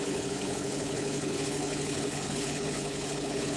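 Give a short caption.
Boat's inboard sterndrive engine idling steadily while it runs with its drive in a water test tank.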